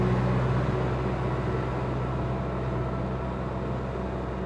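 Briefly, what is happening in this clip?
Kubota M6040SU tractor's diesel engine running steadily under load.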